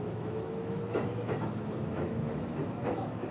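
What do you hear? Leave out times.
Kintetsu 8600 series electric train with field-phase control pulling away.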